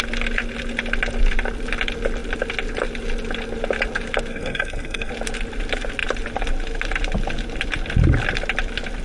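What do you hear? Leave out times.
Underwater sound on a rocky seabed: a constant irregular crackle of sharp clicks, typical of snapping shrimp, over a steady low hum from a distant motor.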